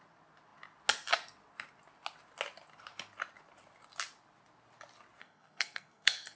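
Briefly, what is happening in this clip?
Stiff printed card pieces of a pull-back toy plane kit being pressed out of a die-cut sheet and fitted together by hand: irregular small snaps, clicks and crinkles, some much sharper than others.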